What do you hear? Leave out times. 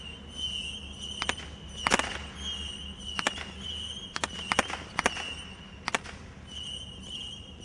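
Category 2 combination roman candle barrage (Xccelerator, 200 shots) firing.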